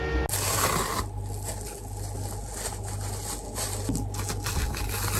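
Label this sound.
rustling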